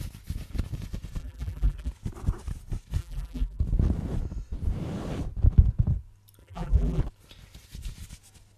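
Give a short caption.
Fast hand sounds right on a foam-covered microphone.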